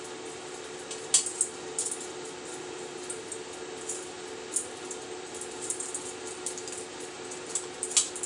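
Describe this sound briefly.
Metal kitchen tongs clicking and scraping against chicken pieces and the air fryer basket as the pieces are turned, in scattered sharp clicks over a steady hum.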